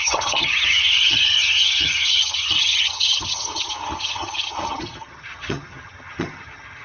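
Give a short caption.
Espresso machine steam wand frothing milk in a stainless steel pitcher.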